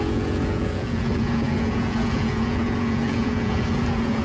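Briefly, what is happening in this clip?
A small boat's outboard motor running steadily while cruising, a constant low hum over the rush of water and wind.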